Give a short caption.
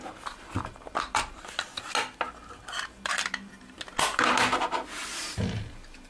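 Clicks and clunks of a MiniDV cassette being handled and loaded into a Sony VX1000 camcorder, its tape door and transport mechanism snapping and knocking.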